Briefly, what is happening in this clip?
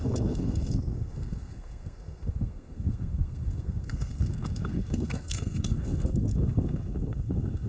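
Wind buffeting the microphone, an uneven low rumble.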